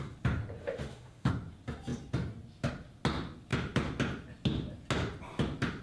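A railing being beaten by hand in a rough rhythm of about two knocks a second.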